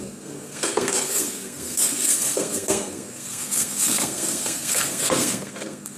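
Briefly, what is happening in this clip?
Plastic wrapping crinkling and rustling as it is pulled off a sandwich maker, with scattered knocks from the appliance being handled.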